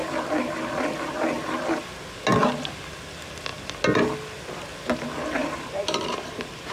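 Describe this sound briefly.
Chopped onions frying in oil in an aluminium pot, stirred with a steel ladle.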